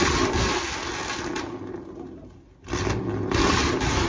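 1998 Chevy Silverado 1500's 5.7-litre V8 revving through a straight-piped true dual exhaust with no mufflers. A rev dies away over the first couple of seconds, then a second throttle blip comes about three seconds in and falls off again.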